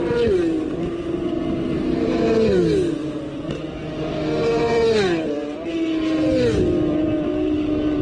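Racing motorcycles passing at high speed one after another, each engine note dropping in pitch as the bike goes by, several overlapping.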